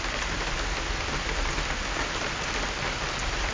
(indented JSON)
{
  "title": "Letschin, Bahnhof - train shelter, rain",
  "date": "2015-08-30 17:00:00",
  "description": "Letschin, Bahnhof, station, waiting for the train, listening to the rain\n(Sony PCM D50, DPA4060)",
  "latitude": "52.63",
  "longitude": "14.35",
  "altitude": "7",
  "timezone": "Europe/Berlin"
}